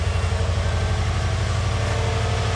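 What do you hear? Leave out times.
Subaru twin-turbocharged flat-four engine idling steadily, warming up after its first start in years, with a smooth, even burble and no nasty engine noises.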